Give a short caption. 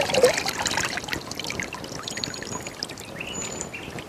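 Water trickling and splashing into a pot as lobster meat is rinsed and squeezed out by hand, with small irregular wet ticks and drips.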